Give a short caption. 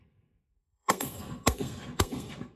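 AR-15 rifle firing six shots.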